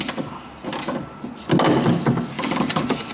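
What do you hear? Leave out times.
Socket ratchet being worked to run a nut onto the door handle's mounting stud inside a car door: a series of short metallic clicks and rasps.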